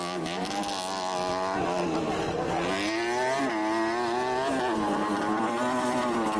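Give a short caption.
50 cc two-stroke racing moped engine being revved hard, its pitch climbing under throttle and dropping sharply again and again through gear changes and corners on a dirt track.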